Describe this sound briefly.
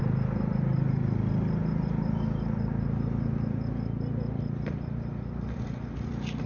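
A motor vehicle's engine running with a steady low hum.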